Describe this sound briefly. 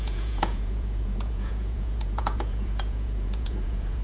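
Scattered computer mouse clicks over a steady low hum.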